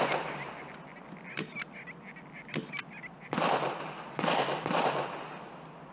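Hand stapler snapping staples through a paper target into the wooden backer board: about six sharp snaps over some five seconds, several of them trailing off briefly.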